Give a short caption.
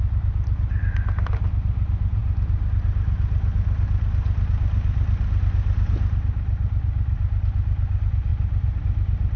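Motorcycle engine running steadily at a constant road speed, a continuous low drone without revving.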